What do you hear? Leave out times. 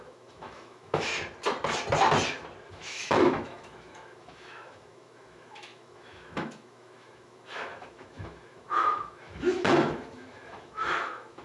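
Kicks and punches thudding on a hanging Everlast heavy bag, single strikes and quick flurries at irregular intervals.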